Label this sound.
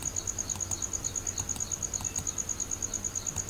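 trill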